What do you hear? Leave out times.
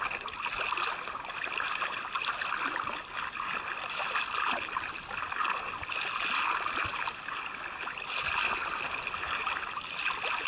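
Shallow seawater lapping and sloshing right against the microphone, a fluctuating crackly fizz of small wavelets.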